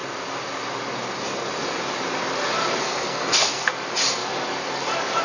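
Steady background noise, like a fan or air handler running, with two short hisses a little past the middle, under a second apart.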